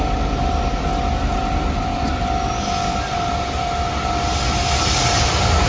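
Japanese level-crossing warning bell ringing in a steady, evenly repeating ding, about two a second. From about two-thirds of the way through, the rumble of an approaching freight train hauled by an EF210 electric locomotive rises and grows louder toward the end.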